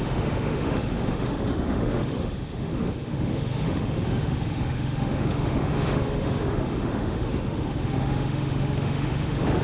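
Motorcycle engine running steadily under way, heard from the rider's seat, with a slight dip in loudness about two and a half seconds in.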